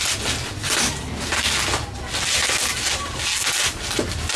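Plastic bubble wrap crinkling and rustling in repeated bursts, about one a second, as a box is pulled out of it.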